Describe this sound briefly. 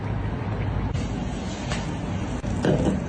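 Cooking sounds: light clicks and scraping of a fork mixing crab meat in a bowl.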